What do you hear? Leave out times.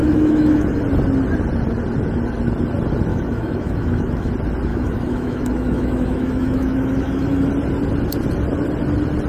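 Electric bicycle's motor whining under a steady rumble of wind on the microphone while riding uphill, the whine rising and dipping a little in pitch and dropping out briefly a few times.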